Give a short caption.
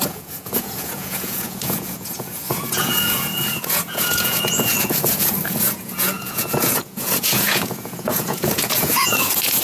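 Short bird calls now and then.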